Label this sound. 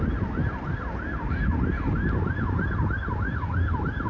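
police siren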